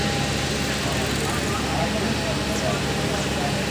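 Steady outdoor background noise with a low hum and faint, indistinct voices.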